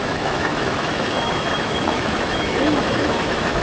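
Steady, even rushing background noise with no distinct sounds in it, and a faint high steady whine under it.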